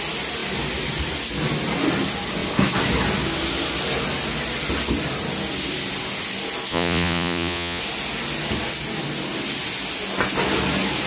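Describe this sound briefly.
Carpet-cleaning extraction wand running over carpet: a steady rushing hiss of suction and water spray.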